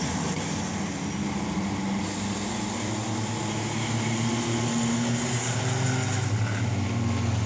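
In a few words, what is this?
race car engine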